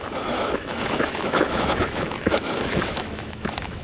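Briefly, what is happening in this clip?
Footsteps on a dry, gravelly dirt path, walking uphill, with small crunches and scrapes.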